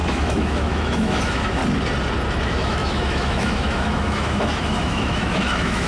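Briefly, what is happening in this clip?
A diesel-electric locomotive runs past close by.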